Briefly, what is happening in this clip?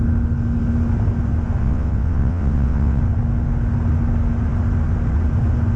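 Pipistrel Sinus motorglider in powered flight: its engine and propeller running at a steady drone with air rushing past, heard from a camera under the wing.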